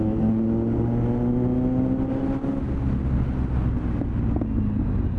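Kawasaki Z900's inline-four engine pulling in third gear, its pitch rising steadily for about three seconds and then easing off, with wind and road noise on the bike-mounted camera's microphone.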